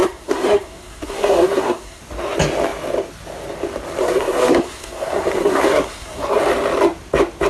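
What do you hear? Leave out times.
A hairbrush drawn again and again through long hair close to the microphone.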